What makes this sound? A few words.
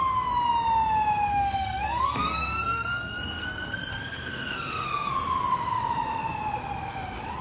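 siren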